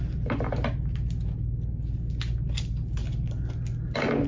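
Scattered small clicks and rustles from handling artificial hydrangea stems and removing their plastic price tags, with one louder, brief sound near the end.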